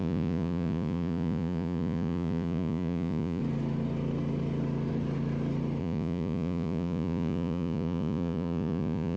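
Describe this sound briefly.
Tractor engine running steadily at an even speed.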